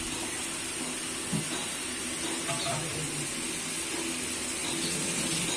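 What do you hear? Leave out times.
Onion and spice masala sizzling in oil in a metal karahi while a spatula stirs it, scraping and clicking against the pan.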